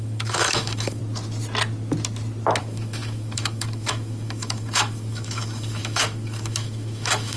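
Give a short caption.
Plastic LEGO bricks of a brick-built AUG rifle model clicking and rattling as it is handled and turned over.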